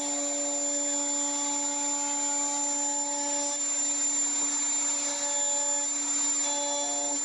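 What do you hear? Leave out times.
Router table running at high speed with a steady whine and high whistle, as a wooden block is fed by hand along the spinning bit to shape its edge; the pitch shifts slightly now and then as the bit cuts.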